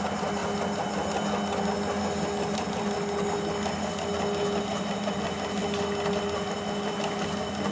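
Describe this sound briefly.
Automatic wire harness tape-wrapping machine running.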